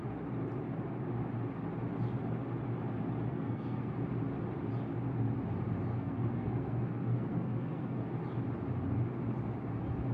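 Steady background noise with a low hum, unchanging throughout.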